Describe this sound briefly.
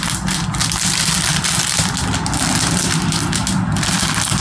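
Plastic packets of diamond-painting drills crinkling and crackling as they are handled, an irregular run of small crackles.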